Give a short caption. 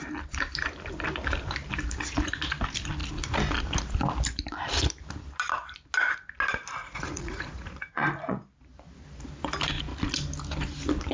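Close-miked chewing of spicy braised cutlassfish and rice: wet mouth sounds with brief pauses. Sharp clicks of chopsticks and a wooden spoon against a stainless steel rice bowl and the pan come through now and then.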